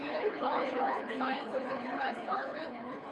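Speech: a woman talking, with other people's chatter behind her.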